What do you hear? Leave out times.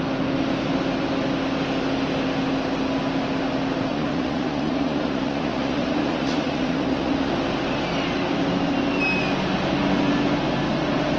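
Adtranz class 220 diesel-electric locomotive running at a station.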